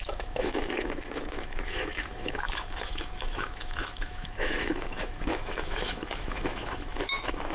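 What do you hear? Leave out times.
Close-miked eating: biting into and chewing pan-fried pork buns (shengjian bao) with crisp browned bottoms, full of short wet mouth clicks.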